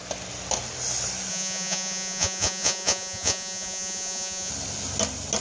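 A bowl clinking and knocking against the rim of a stainless-steel pot as sliced bamboo shoots are tipped and slid in. The knocks come in a few quick clusters, near the start, about two seconds in and near the end, over a steady low hum.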